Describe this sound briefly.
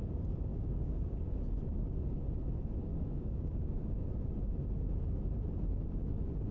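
Airbus A320 cabin noise heard from a passenger seat: the steady, loud, low rush of the jet engines and airflow, unchanging throughout.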